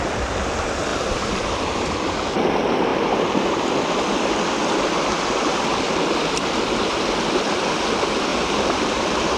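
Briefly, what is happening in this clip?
River water rushing steadily, from a river running high after a week of rain storms.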